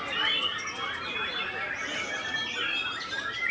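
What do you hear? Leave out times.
White-rumped shamas singing: a fast, unbroken stream of varied whistles, rising and falling glides, chirps and harsh notes, several birds overlapping.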